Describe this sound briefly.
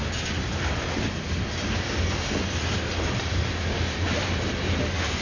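Freight cars rolling past close by, wheels rumbling and clacking over the rail joints.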